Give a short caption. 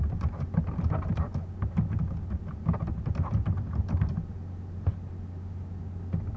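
Computer keyboard typing.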